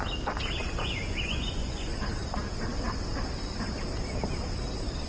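Insects, crickets or cicadas, droning faintly and steadily at a high pitch. A few short chirps come over the first two seconds.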